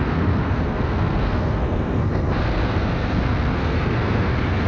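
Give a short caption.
Airflow rushing over the camera microphone in paraglider flight, a steady, loud rush that rises and falls in gusts.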